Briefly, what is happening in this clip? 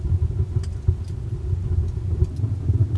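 Wood fire burning in a stone fireplace: irregular crackles and pops over a steady low rumble.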